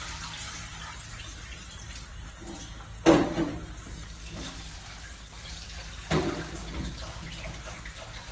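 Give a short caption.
Pot of soup with meatballs and vegetables at a rolling boil: a steady bubbling.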